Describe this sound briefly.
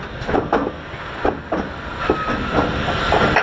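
Bolliger & Mabillard floorless roller coaster train rolling along its steel track through the final brake run, a steady rumble with a faint whine from the wheels.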